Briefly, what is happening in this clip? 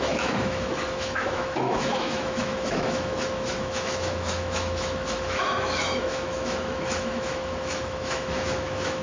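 A kitchen knife slicing carrots into rounds on a cutting board: scattered knocks.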